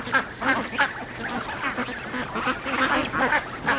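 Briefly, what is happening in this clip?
A large flock of domestic ducks, mostly white Pekins, calling with many short, overlapping quacks that follow one another without pause at an even level.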